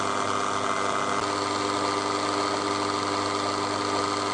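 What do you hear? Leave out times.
Electric stand mixer running steadily, its twin beaters whipping flour into cake batter in a steel bowl.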